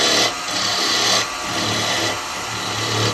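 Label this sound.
wood lathe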